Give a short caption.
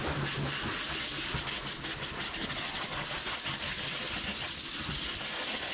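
High-velocity pet dryer switched on and blowing a steady, loud rush of air through its hose and nozzle.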